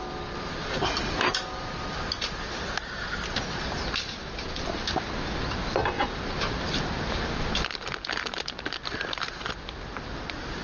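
Plastic instant-yakisoba packet crinkling and tearing as it is opened, with scattered clicks and knocks of cookware being handled.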